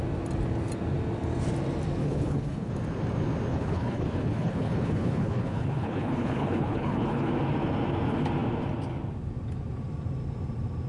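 A car driving, its engine and tyre noise heard from inside the cabin as a steady rumble; the sound eases a little about nine and a half seconds in.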